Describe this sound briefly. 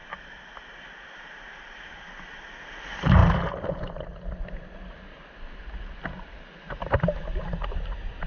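Shallow sea surf washing around a camera held at the water's surface: a steady muffled sloshing and gurgling, with about five louder rushing surges as waves break over it.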